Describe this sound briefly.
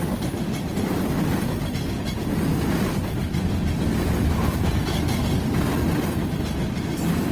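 Freight train cars (tank cars, a boxcar and covered hoppers) rolling past close by: a steady rumble of steel wheels with a rhythmic clickety-clack as the wheels cross the rail joints and junction switch.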